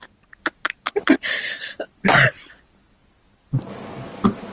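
Laughter tailing off in short, fading bursts, then one loud cough-like burst about two seconds in.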